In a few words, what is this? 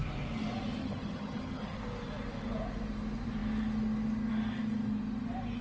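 truck engine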